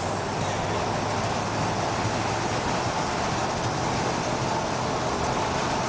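Steady driving noise inside a moving car's cabin: an even engine hum under road and wind noise, holding constant speed.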